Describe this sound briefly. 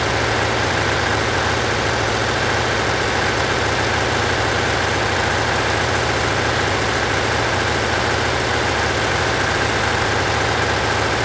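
Ship's engine-room machinery running steadily: a constant low hum with a hiss above it.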